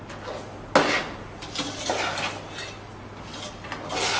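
A spoon stirring and scraping thick rice kheer around a cooking pot, with a few sharp clinks against the pot, the loudest about a second in.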